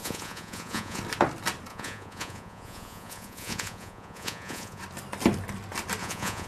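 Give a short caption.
Pizza cutter wheel rolling through the crust of a fresh-baked pizza and onto a wooden board: a run of irregular crunches and clicks, with a few louder cracks.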